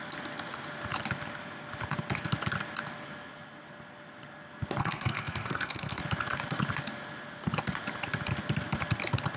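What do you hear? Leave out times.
Typing on a computer keyboard: quick runs of key clicks in about four bursts with short pauses between them.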